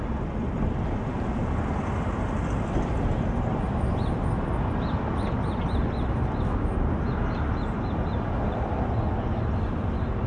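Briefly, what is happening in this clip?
Steady city street traffic noise.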